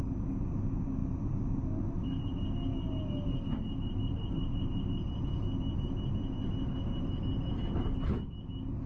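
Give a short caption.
Inside an electric commuter train standing at a station.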